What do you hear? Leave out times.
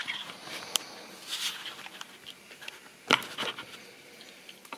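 Scattered knocks and handling sounds.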